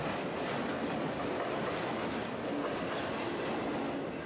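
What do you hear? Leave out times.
Cars of a long CN mixed-freight manifest train rolling past close by: a steady loud rumble and clatter of steel wheels on the rails.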